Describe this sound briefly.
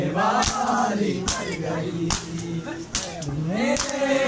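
Men's voices chanting a Shia noha, a Muharram mourning lament, together with matam.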